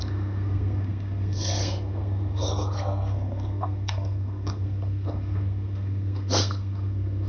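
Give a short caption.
A person eating papaya salad and rice noodles by hand, with close-up wet chewing and many small mouth clicks and lip smacks.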